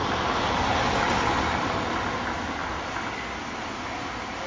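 Street traffic noise: a motor vehicle passing in the street, its rushing sound swelling about a second in and then slowly fading.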